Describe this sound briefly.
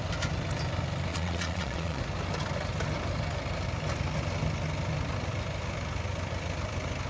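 JCB backhoe loader's diesel engine running steadily while its front bucket loads soil into a tractor trolley.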